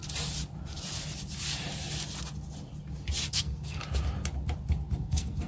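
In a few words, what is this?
screwdriver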